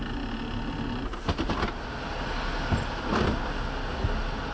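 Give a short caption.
Vehicle sounds.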